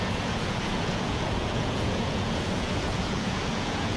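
Steady rush of airflow over a Cessna 208 Caravan in flight, with the constant drone of its PT6A turboprop and propeller underneath, the aircraft on approach to land.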